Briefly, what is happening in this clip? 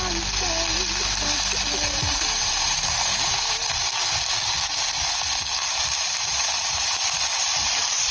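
Pork belly sizzling in a hot pan, a steady hiss with small pops.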